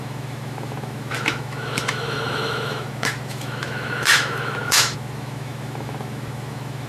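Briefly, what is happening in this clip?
Sharp plastic clicks and snaps in several clusters as a Samsung Galaxy S Vibrant smartphone is handled, its battery fitted and back cover snapped on, over a steady low hum.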